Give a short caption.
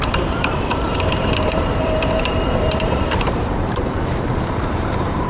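Steady rush of river current and outdoor noise around an anchored boat, with scattered sharp clicks and taps as fishing rods and reels are handled and set into rod holders.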